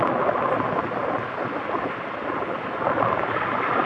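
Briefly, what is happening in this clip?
Sikorsky CH-54A Skycrane heavy-lift helicopter in flight, its main and tail rotors and twin turboshaft engines heard as a steady, rough noise that swells and eases slightly.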